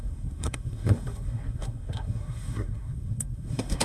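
Vehicle running along a rough dirt track, heard from inside the cab: a steady low drone of engine and road noise. Several sharp knocks and rattles come through it, the loudest about a second in and another near the end.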